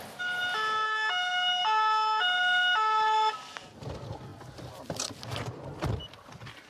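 French two-tone ('pin-pon') emergency siren sounding about six alternating notes, each roughly half a second long, then cutting off about three seconds in. A faint low rumble with a few soft knocks follows.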